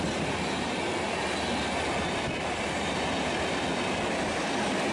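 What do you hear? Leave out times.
WDP4D diesel locomotive (EMD two-stroke engine) going past at speed.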